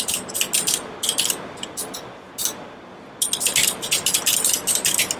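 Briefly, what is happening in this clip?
Mechanical numpad with Aristotle switches being typed on.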